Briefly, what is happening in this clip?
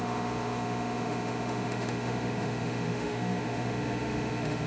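Planit The Art espresso machine's pump humming steadily while it pulls an espresso shot.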